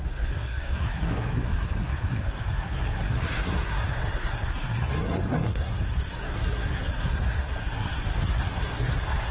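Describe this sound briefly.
Wind buffeting on a bike-mounted camera's microphone as a road bike rides downhill at speed, a loud steady rush.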